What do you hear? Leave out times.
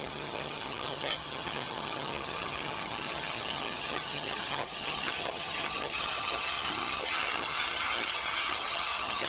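LSWR Urie S15 4-6-0 steam locomotive No. 506 running light engine past at low speed: the wheels clatter over the rail joints with some squeal, and steam hisses.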